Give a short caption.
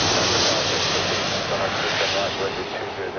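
Airbus A340-600 on final approach passing low overhead.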